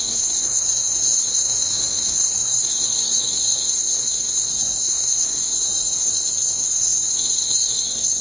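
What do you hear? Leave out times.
A steady high-pitched insect trill, like crickets.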